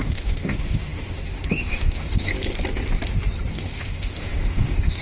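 A cast net being gathered and arranged by hand on a wooden boat: scattered soft clicks, knocks and rustles over a low steady rumble. A few short high chirps come through, one about one and a half seconds in and two more later.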